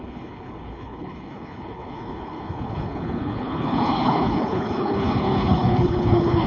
Sound effects > Vehicles
Sounds of a tram in wet, cool, and windy weather. Recorded using a mobile phone microphone, Motorola Moto G73. Recording location: Hervanta, Finland. Recorded for a project assignment in a sound processing course.
tram, drive